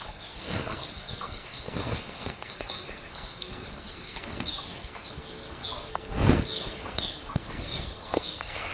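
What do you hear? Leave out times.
Birds chirping continually, many short high calls, with a few knocks and clatters from the round steel cake pot and steel plate being handled as the cake is turned out.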